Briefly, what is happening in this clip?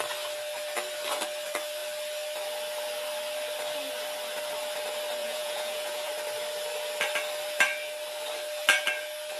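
Electric hand mixer beating egg whites to a froth in a stainless steel bowl.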